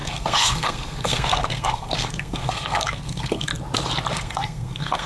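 Rabbit pieces being mixed in a thick tomato-paste and onion marinade: irregular wet squishes and smacks.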